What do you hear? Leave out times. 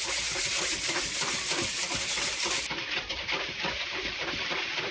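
Wire whisk beating a thin liquid marinade in a stainless steel bowl: a rapid, steady scraping and rattling of the wires against the metal.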